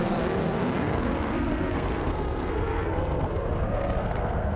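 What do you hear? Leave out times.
F-35 fighter jet passing overhead.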